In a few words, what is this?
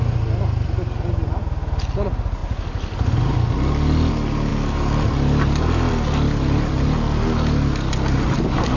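motorcycle engine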